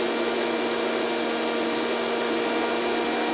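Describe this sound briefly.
Electric motor and propeller of a LiPo-powered FPV model plane running steadily in flight, a constant buzzing drone, with wind rushing over the plane's on-board microphone.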